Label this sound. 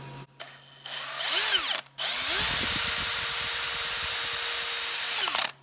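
power drill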